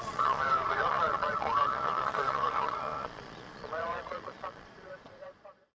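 Muffled, unintelligible voice transmission over an air-band radio, a longer call then a short one about four seconds in; the sound cuts off suddenly just before the end.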